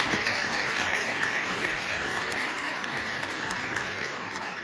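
Audience applauding: many people clapping together, easing off slightly near the end.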